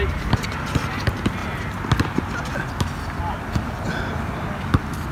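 A basketball bouncing on an outdoor hard court and players' feet moving, heard as scattered, irregular thuds. Faint shouts from the players come in now and then.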